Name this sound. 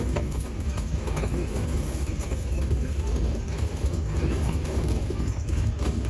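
outboard motor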